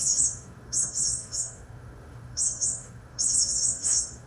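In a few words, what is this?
chirping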